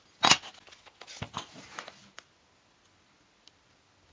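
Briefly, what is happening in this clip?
Small wooden blocks, a pencil and a tape measure handled on a hard floor while marking and measuring: scattered light taps and clicks, a few sharper ones, with faint rubbing between.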